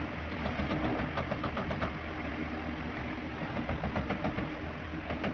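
Rubber mallet tapping ceramic wall tiles into their mortar bed to set them flush. It comes in quick runs of light knocks, about five a second, in the middle and again near the end, over a steady background hum.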